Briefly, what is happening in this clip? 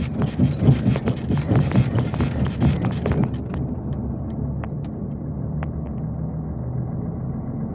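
Cabin sound of a MAZ-251 intercity coach on the move: the engine and road noise make a steady low drone.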